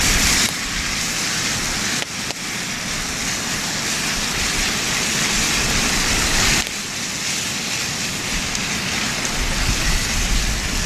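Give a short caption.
Food sizzling in a cast iron Dutch oven over a wood campfire as it is stirred with a wooden spatula: a steady hiss with crackle. Wind rumbles on the microphone underneath.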